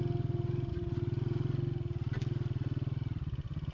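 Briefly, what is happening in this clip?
Motorcycle engine running at low, steady revs while riding a rough dirt track, heard as a rapid, even low pulsing.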